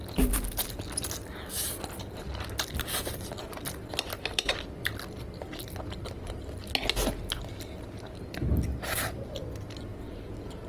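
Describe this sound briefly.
Close-miked eating: chewing mouthfuls of spicy Korean instant noodles, with wet mouth clicks and smacks throughout.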